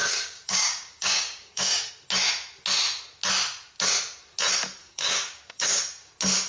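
Claw hammer striking the head of a steel wedge anchor, driving it down into a drilled hole in the concrete floor. The blows are steady, about a dozen at roughly two a second, each ringing briefly.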